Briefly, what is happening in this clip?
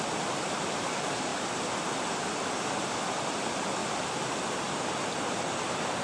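Steady rushing of flowing water, an even unbroken noise like a weir or cascade on the river.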